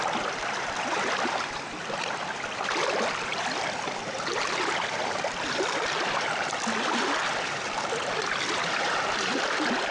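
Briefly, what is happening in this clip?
Water rushing and splashing: a steady wash broken by frequent, irregular louder splashes.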